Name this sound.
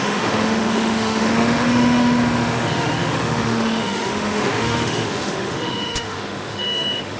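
dump truck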